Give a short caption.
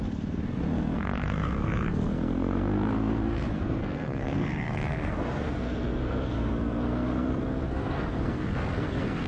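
2017 Husqvarna FC350 single-cylinder four-stroke motocross engine being ridden hard, revving up and dropping back again and again through gear changes, with a few short knocks along the way.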